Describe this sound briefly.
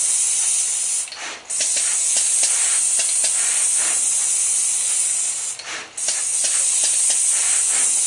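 Neoden 8 pick-and-place machine running, placing parts on a PCB panel: a steady high hiss with many faint quick clicks from the moving placement head.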